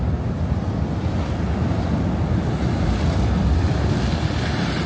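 Ocean surf washing on the beach, with wind rumbling on the microphone; the wash swells about three seconds in.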